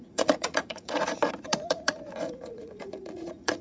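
Plastic toy pet figure tapped and hopped across a plastic dollhouse floor: a quick run of sharp clicks and taps, then two more clicks near the end.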